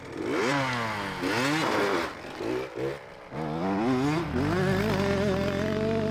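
KTM 65 two-stroke dirt bike engine revving up and dropping back several times as it is ridden, then pulling steadily higher and holding near the end.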